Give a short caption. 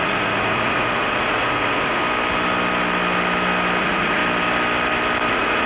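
Steady hum and hiss of the space station's cabin fans and equipment, with several steady tones.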